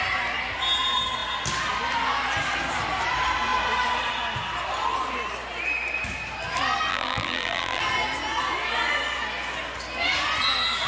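Volleyball players and spectators shouting and cheering during play, with scattered thuds of the ball being hit, in a large gym hall.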